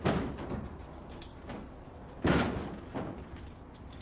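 Loose fiberglass hood being test-fitted on a Chevy S10, knocking and thudding against the truck's body as it is pressed down and shifted into place. There are several thuds, the loudest about two and a half seconds in.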